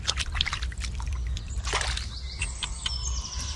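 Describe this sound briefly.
Hand groping and splashing in a shallow muddy puddle, with many small wet clicks and squelches.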